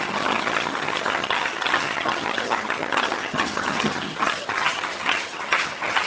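Applause from a small audience: many hands clapping at a steady level.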